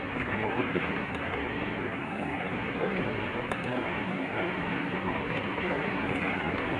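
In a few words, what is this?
weir water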